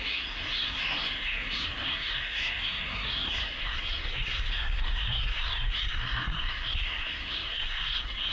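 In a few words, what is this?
waterbirds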